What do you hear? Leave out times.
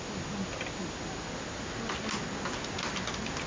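A kitten playing inside a wicker basket with its wire handle, making scattered sharp clicks and taps.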